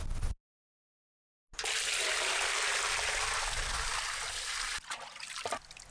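After a second of silence, water is poured from a metal bucket into a large metal basin holding a beef leg: a steady gush for about three seconds that stops suddenly. Then splashing and dripping as the leg is lifted and washed in the water.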